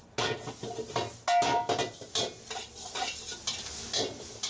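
Noodles stir-frying in a Chinese wok over a high flame: a metal ladle scraping and clanking against the wok as it is tossed, over a sizzling frying hiss. A sharp clang with a short metallic ring comes about a second in. The strokes thin out near the end.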